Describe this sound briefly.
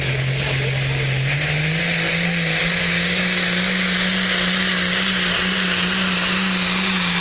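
Pulling tractor's diesel engine at full throttle, dragging a weighted sled under heavy load.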